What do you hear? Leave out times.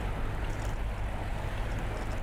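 Road traffic going by: a steady rumble of cars and trucks.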